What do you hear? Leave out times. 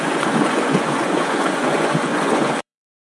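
A small stream flowing steadily over a rocky riffle, heard from right at the water's surface.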